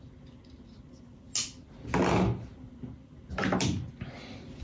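Folding pocket knives being handled and set down on a hard surface: a sharp click about one and a half seconds in, then two louder knocks.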